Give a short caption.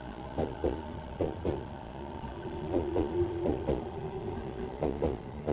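JR 209 series electric commuter train pulling out of the platform.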